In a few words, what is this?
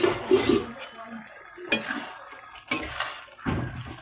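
pot and spatula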